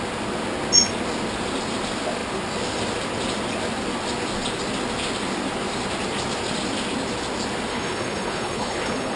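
Steady, even hiss. A short high-pitched blip comes about a second in, and faint light ticks follow later.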